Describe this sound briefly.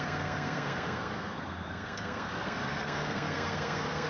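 An SUV stuck in deep mud.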